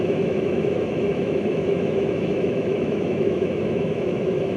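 Electric kettle heating water close to the boil: a steady rushing noise with a steady low hum.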